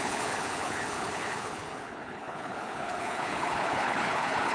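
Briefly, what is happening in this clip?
Mercedes-Benz Citaro diesel city buses running and driving past, their engine note shifting in pitch over steady road and traffic noise.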